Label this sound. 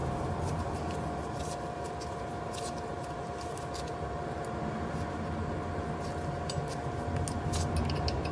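screws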